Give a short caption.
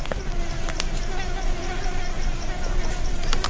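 A fly buzzing, its pitch wavering up and down as it circles, over a background of insects chirping.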